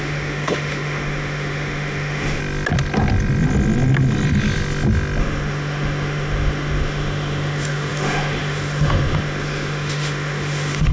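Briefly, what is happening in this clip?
A steady hum of several even tones, with scattered knocks and bumps.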